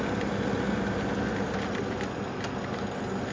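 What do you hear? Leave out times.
Inside the cabin of an MCI D4505 coach at highway speed: the steady drone of its Cummins ISX diesel mixed with road and tyre noise.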